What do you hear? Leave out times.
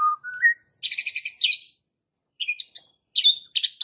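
White-rumped shama (murai batu) singing: long runs of rapid, harsh rattling notes broken by short lower whistled phrases.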